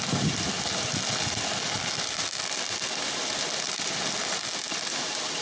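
Wind rumbling on the microphone, with scattered sharp crackles from dry grass burning.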